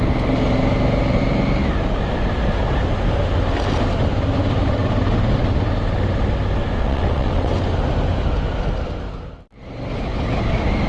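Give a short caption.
Honda Africa Twin's parallel-twin engine running at road speed while riding a dirt road, with wind and tyre rush on the mounted camera. The engine's pitch climbs slowly and drops back a few times.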